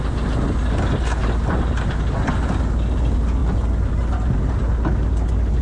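Small fishing boat's engine running with a deep, even rumble, with scattered clicks and knocks from the net and deck gear.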